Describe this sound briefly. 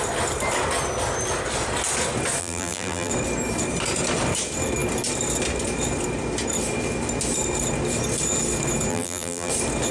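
Cut steel rod blanks for carriage bolts clinking and rattling against each other as they are picked from a pile and gathered by hand into a bundle, with irregular sharp clicks. Under them runs a steady din of workshop machinery.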